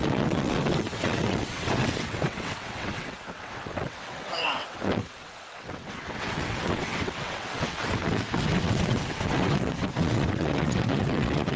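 Wind buffeting the microphone in uneven gusts, easing off around five and a half seconds in and building again afterwards.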